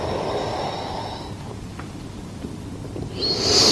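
A woman's audible breath in, a short hiss that swells near the end just before she speaks; otherwise near silence.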